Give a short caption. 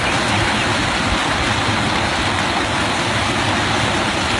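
Wastewater gushing from a concrete outfall into a river: a steady rushing of churning water.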